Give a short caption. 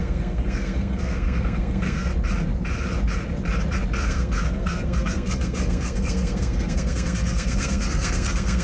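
Felt-tip marker scratching on paper in many quick, short strokes as a small shape is coloured in.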